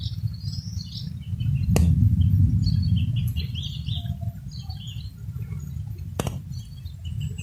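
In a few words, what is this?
bird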